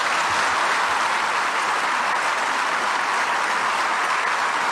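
A large seated audience applauding, a dense, steady clatter of many hands clapping at once.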